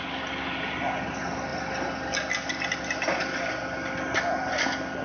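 Steady hum with a few fixed tones from idling vehicles. From about halfway through come scattered clicks and rubbing, handling noise on the recording phone's microphone.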